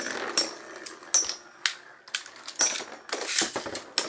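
Metal-wheeled Beyblade spinning tops whirring and clacking against each other and the plastic bowl stadium: a run of about eight sharp clicks and knocks, irregularly spaced.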